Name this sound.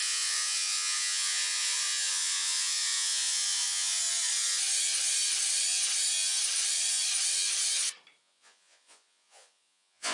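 angle grinder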